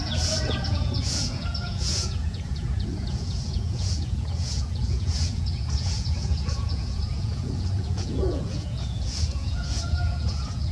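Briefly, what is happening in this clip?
Birds chirping.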